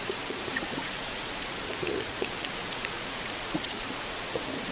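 Underwater ambience picked up by a submerged camera: a steady hiss with scattered faint clicks and crackles.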